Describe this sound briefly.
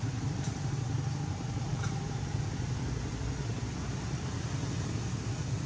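Steady low outdoor rumble like distant road traffic.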